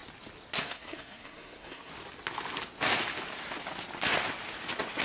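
Pushing through dense jungle undergrowth: about four sharp crunching snaps of twigs and dry leaves roughly a second apart, with rustling of leaves and brush in between.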